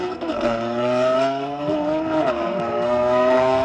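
Two tuned BMWs, a 335 with a manual gearbox and an F82 M4, both with turbocharged straight-six engines, accelerating flat out in a drag race. The engine note climbs steadily and drops at an upshift about half a second in and again about two and a half seconds in.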